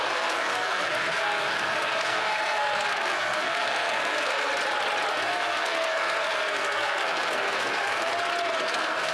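Steady applause from a chamber full of legislators clapping, with voices calling out over it.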